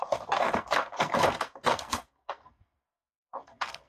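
Clear plastic packaging tray crackling and clicking as small toy parts are worked out of it: a dense run of crackles for about two seconds, then a few short crackles near the end.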